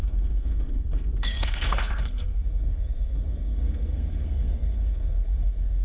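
Jeep Wrangler driving slowly along a wet dirt road: a steady low rumble of engine and tyres. About a second in, a loud crackling, crunching noise lasts about a second.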